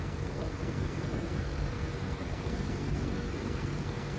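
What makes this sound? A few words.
aircraft engine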